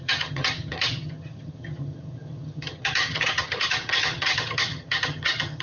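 Long plastic spoon stirring liquid in a plastic blender jar, knocking against the jar walls in quick clicks about three to four a second. The clicking pauses for nearly two seconds about a second in, then resumes. A steady low hum runs underneath.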